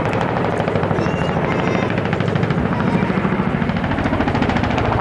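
RAF Boeing CH-47 Chinook HC4's twin tandem rotors beating overhead in a rapid, steady, chopping blade slap as it manoeuvres, over the low drone of its engines.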